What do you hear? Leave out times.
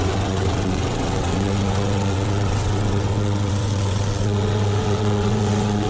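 Gasoline walk-behind push mower engine running steadily close by while cutting tall, overgrown grass. Its pitch sags slightly and recovers a few times under the load.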